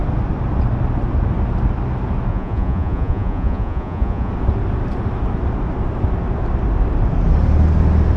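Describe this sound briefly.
City street traffic: a steady rush of passing cars.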